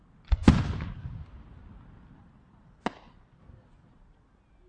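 Aerial firework shells exploding: a loud bang about half a second in that fades away over a second or two, then a single sharper, shorter crack about three seconds in.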